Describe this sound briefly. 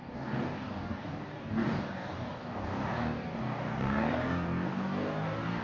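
Car engines and traffic in a narrow town street.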